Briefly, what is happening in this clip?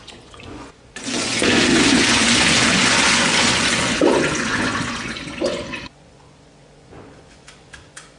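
Kitchen tap running into a glass bowl of strawberries, the water splashing over the fruit, in three spells with short breaks between.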